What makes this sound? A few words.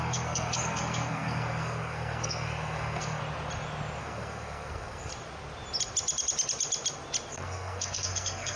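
bird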